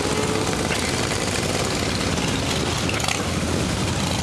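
A column of motorcycles, mostly cruisers, riding past one after another, many engines running together in a steady, continuous rumble.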